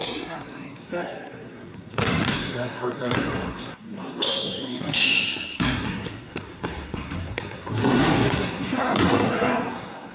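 A basketball bouncing on a hardwood gym floor and sneakers squeaking in short high squeals several times, with shouts and voices in between, in a large gym hall.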